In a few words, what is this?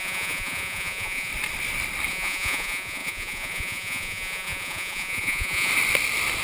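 water rushing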